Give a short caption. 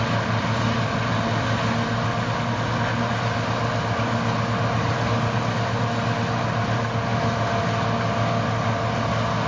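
TRIBINE combine running steadily while harvesting corn with a Drago GT corn head.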